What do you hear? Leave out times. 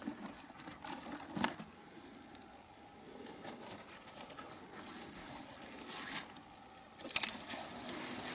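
Bare tree branches rustling and twigs cracking and snapping as someone climbs down through them, with a cardboard model plane scraping against the branches. The cracks come irregularly.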